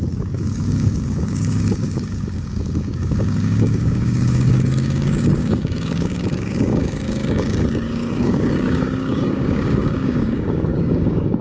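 1984 Chevrolet C10 pickup's engine and exhaust accelerating away, the engine note climbing in pitch as the truck pulls down the road.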